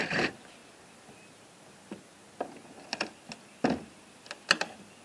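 A cordless impact driver runs for about half a second at the start, backing a screw out of a plywood wall. It is followed by a string of sharp knocks and taps as the cut-out plywood board is worked loose.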